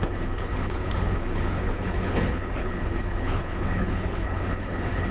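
Steady low machine hum with a thin, steady high whine over it, and a few faint clicks scattered through.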